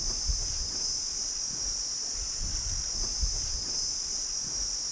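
Insects chirring steadily in a continuous high-pitched drone, with a low irregular rumble underneath.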